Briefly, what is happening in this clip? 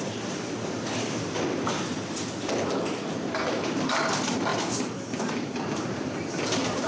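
Candlepin bowling alley noise: a steady rumble of balls rolling on the wooden lanes, scattered sharp knocks and clatters of pins and pinsetter machinery, and indistinct voices.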